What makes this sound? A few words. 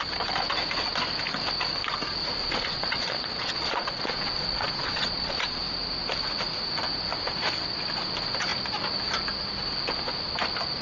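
aluminium foil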